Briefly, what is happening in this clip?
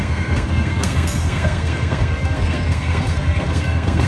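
Freight cars rolling past close by: a steady low rumble of steel wheels on rail, with scattered clicks and knocks from the wheels and thin, steady high tones above.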